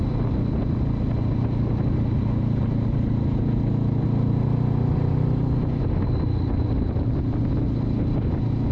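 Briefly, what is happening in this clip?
Honda CB500X's 471 cc parallel-twin engine running as the motorcycle is ridden, its pitch rising and falling with throttle and gear changes.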